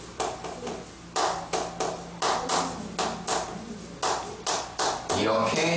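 Chalk writing on a chalkboard: an irregular run of short, sharp taps and scrapes, several a second, as the strokes of handwriting are put down.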